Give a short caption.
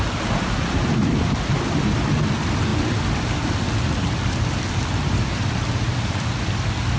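Heavy rain falling steadily onto flooded pavement.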